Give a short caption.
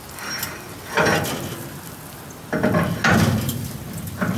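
Bare VW Karmann Ghia body shell and its rotisserie clunking as the body is turned by hand: irregular metal knocks and clatter.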